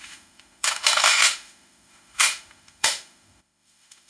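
Clicks and clatter from handling a Sony portable cassette player: a burst of rattling clicks about a second in, then two single sharp snaps as its cassette door is shut.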